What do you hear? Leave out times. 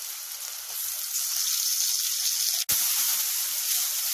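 Chopped onion and tomato sizzling in hot mustard oil in a metal wok.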